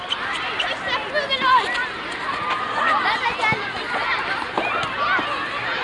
Neustädter Str., Bielefeld, Deutschland - schoolyard
schoolyard noise, talks etc.